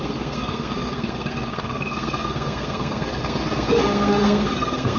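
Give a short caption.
A small motor hums steadily.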